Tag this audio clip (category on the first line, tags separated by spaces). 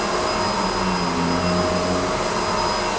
Sound effects > Objects / House appliances
distance home run turn-off turn-on vacuum vacuum-cleaner